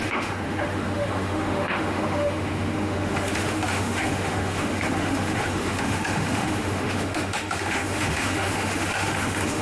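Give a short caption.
A wire whisk beating a thin gram-flour and yogurt batter in a stainless steel bowl, its metal tines clicking rapidly and unevenly against the steel.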